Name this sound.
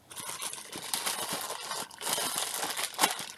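plastic packaging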